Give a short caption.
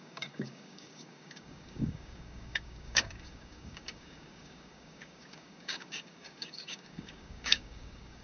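Scattered sharp metallic clicks and taps of a thin metal pick working at a Rover 75's front brake caliper.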